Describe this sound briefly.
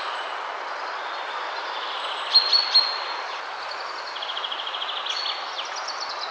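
Small birds chirping, with two longer rapid trills, over a steady background hiss.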